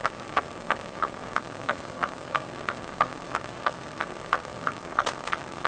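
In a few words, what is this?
turn signal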